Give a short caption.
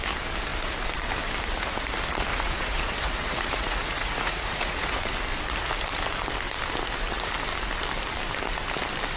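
Steady rain falling, with many separate drops heard as small ticks.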